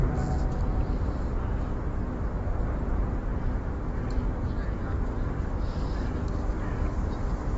Berlin, Plänterwald, Spree - moving, various sounds
moving around. various sounds around this spot: the power plant, a squeeking tree, pedestrians and joggers, the rusty big wheel of the abandoned spreepark funfair.
(tech note: SD702 DPA4060 binaural)